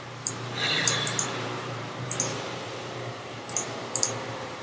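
Scattered sharp computer mouse clicks, about a dozen, some in quick pairs, while files are selected and windows switched, with a short swish about half a second in and a low steady hum underneath.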